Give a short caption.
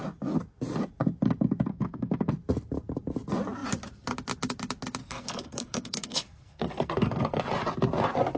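Fingernails scratching and tapping on a car's interior, in quick, dense strokes: first the perforated leather seat upholstery, later the fabric headliner and sun visor, with a few brief pauses.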